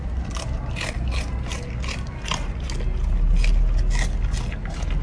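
A puppy chewing napa cabbage leaves: a quick series of crisp, wet crunches, about three a second.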